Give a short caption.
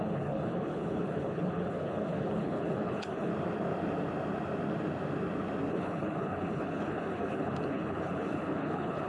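Steady low drone of passing boats' diesel engines, with a wash of wind and water noise over it.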